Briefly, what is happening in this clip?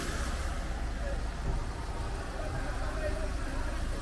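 Town-centre street traffic: a steady low rumble of engines.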